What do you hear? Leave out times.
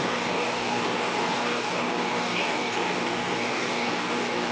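Steady hum and hiss of an aquarium's wet/dry filter system.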